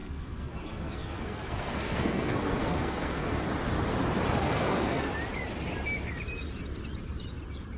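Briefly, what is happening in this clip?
Background nature ambience.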